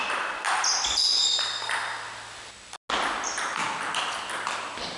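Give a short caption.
Table tennis ball being hit back and forth in rallies: a long run of sharp clicks off the bats and table, each with a short high ping.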